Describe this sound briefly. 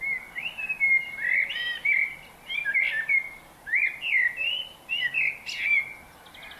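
Songbirds chirping and singing in a busy run of short notes, each rising and falling.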